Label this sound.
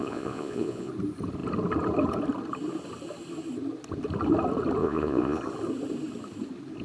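scuba regulator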